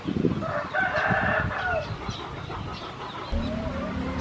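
A rooster crowing once, about a second in: one hoarse call lasting about a second, trailing off in short falling notes.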